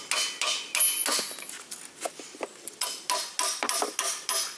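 Hammer blows on a tool driven into the sealant-glued seam between a GM Ecotec 2.2 engine block and its crankshaft bearing carrier, to break the glue and loosen the carrier. A run of sharp metallic strikes with a brief ring, about three a second, thinning to a few lighter taps around the middle.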